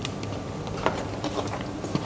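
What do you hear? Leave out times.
Paper pages of a disc-bound planner being flipped and turned by hand, with a few sharp clicks and taps, over a steady low hum.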